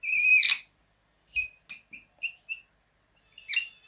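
Marker pen squeaking on a whiteboard as figures are written: one longer squeak near the start, a run of short squeaks in the middle, and another squeak near the end.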